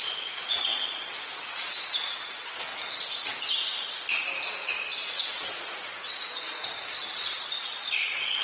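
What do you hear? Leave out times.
Several people's athletic shoes squeaking on a sports-hall floor as they run and change direction.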